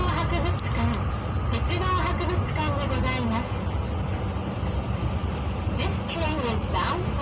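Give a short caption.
Cabin running noise of a New Shuttle 1050 series rubber-tyred guideway train under way: a steady low rumble.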